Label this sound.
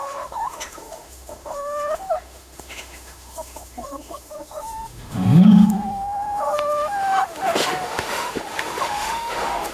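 chicken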